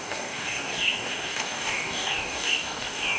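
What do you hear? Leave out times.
Birds chirping in quick, repeated short calls, over a steady background hiss.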